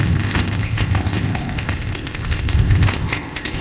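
A pile of very dry cut grass burning, crackling with many quick irregular snaps as the flames take hold, over a low steady rumble.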